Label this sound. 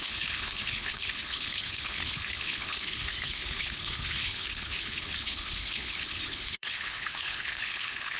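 frying steak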